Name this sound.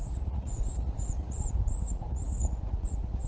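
woodpecker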